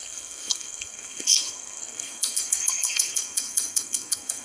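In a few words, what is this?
puppy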